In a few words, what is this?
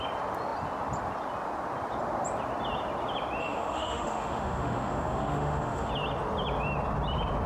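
birds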